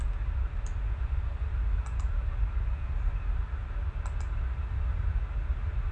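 A computer mouse clicking a few times, two of the clicks coming as quick pairs, over a steady low room hum.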